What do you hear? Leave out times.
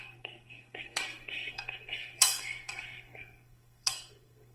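A series of irregular sharp clicks and taps, a few of them louder, over a steady low hum.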